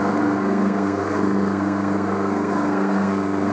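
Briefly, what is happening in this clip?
A headboat's engines running steadily under way, with a constant low drone, mixed with the rush of churning wake water behind the stern.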